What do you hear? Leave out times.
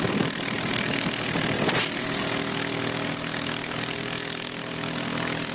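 ATV engine running steadily while riding across lake ice, with a steady high whine above it and wind rushing on the microphone.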